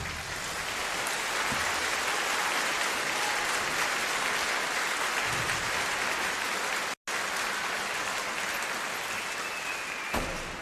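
Theatre audience applauding steadily, dying down near the end.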